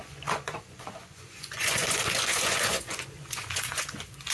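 Small clear plastic packaging crinkling as it is handled and opened, loudest for about a second and a half in the middle, with a light tap about half a second in and scattered small clicks and rustles near the end.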